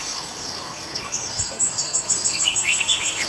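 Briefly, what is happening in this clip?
Birds singing.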